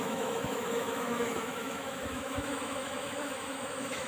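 Steady buzzing hum of a large mass of Asian honey bees (Apis cerana), stirred up after their nest was opened and the combs cut out.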